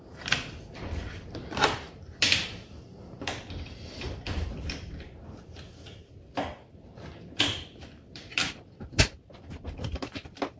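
Hands working a wiring connection on an on-board air compressor: scattered, irregular light clicks and knocks, about eight of them, over faint handling noise.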